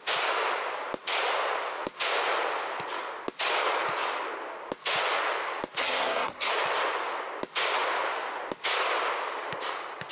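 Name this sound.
fireworks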